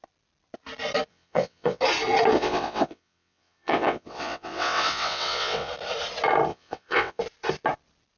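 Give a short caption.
Small Japanese wooden hand plane shaving the rim of a wooden base in several separate strokes, each a dry scraping hiss, with short knocks and clicks between strokes.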